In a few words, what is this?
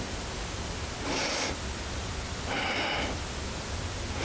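breathing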